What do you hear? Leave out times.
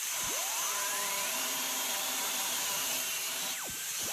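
Corded angle grinder with a thin abrasive cutting disc cutting through thin-walled galvanized square steel tube.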